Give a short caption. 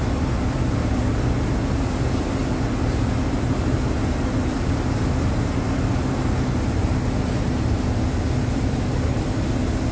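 Large diesel engine of a wheel loader fitted with a tyre handler, running steadily: a constant hum over a low rumble, with no change in engine speed.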